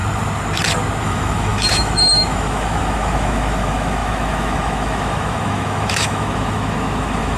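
Schöma D-2840 diesel shunting locomotive running at a distance, heard as a faint steady hum. Sharp light clicks come four times over it, and one of them is followed by a short high beep.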